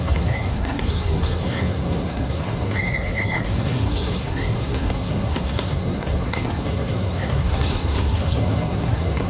水上巷, 埔里鎮桃米里, Taiwan - In the bamboo forest
In the bamboo forest, birds sound, water droplets
Zoom H2n MS+XY
21 April 2016, 06:13